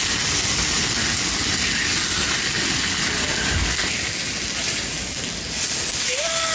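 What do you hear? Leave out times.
Meat sizzling on a grill, a steady frying hiss.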